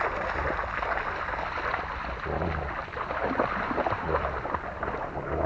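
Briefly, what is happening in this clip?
Shallow lake water splashing and sloshing as a Saint Bernard and a person wade and tug on a toy.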